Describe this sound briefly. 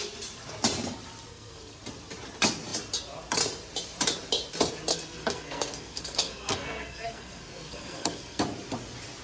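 Metal tongs and ladle clanking and scraping against steel karahi woks as mutton karahi is stirred and tossed over gas burners, with the meat sizzling.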